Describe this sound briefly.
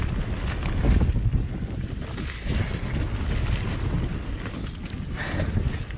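Mountain bike descending a dirt trail: wind buffeting the camera microphone over the rumble of tyres on dirt, with frequent small clicks and knocks from the bike over bumps.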